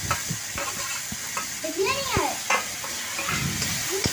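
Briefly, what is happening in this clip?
A steel spoon scrapes and clinks against a steel plate and the wok as mashed brinjal is pushed into the pan.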